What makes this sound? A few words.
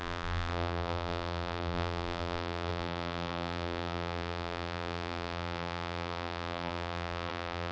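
military convoy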